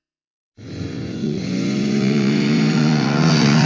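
Small dirt bike engine running at a steady throttle as the bike approaches, growing louder throughout. The sound starts about a second in, with a brief dip in pitch at about one and a half seconds before it steadies and climbs slightly.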